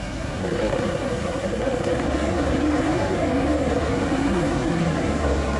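Land Rover four-wheel-drive engines working under load as a stuck vehicle is towed out of deep water on a strap. The engine note builds about half a second in, rises slightly, gets deeper and stronger from about two and a half to five and a half seconds in, then eases off.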